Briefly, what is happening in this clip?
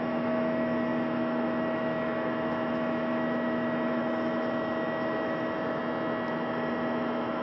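Cabin noise inside a Boeing 737-900 airliner: a steady drone from its CFM56 turbofan engines and the airflow, several steady tones layered over an even rushing noise.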